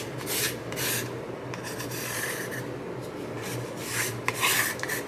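Pencil drawing lines on corrugated cardboard: a series of short, scratchy strokes at an irregular pace, over a faint steady low hum.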